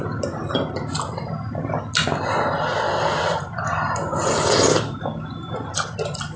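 Wet mouth sounds of eating soft rice porridge with vegetables off a spoon: slurping and chewing, with a few sharp clicks, the loudest about a third of the way in and again past the middle.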